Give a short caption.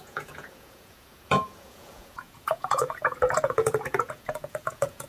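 Ayran poured from an enamel pot into glass tumblers, splashing in two spells as the glasses fill, with one sharp clink between them.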